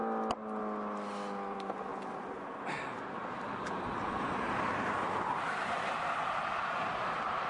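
Motorcycle engine running on the move, its note slowly falling and cut twice by sharp knocks. From about two and a half seconds in, a steady rush of wind and road noise takes over.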